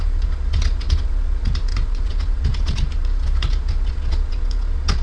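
Computer keyboard typing: a run of short, irregular key clicks as a short command is typed, one click about five seconds in louder than the rest. A steady low hum runs underneath.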